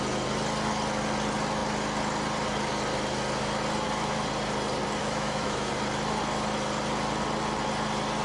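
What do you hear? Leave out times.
Predator 670 V-twin engine running on a test bench just after starting.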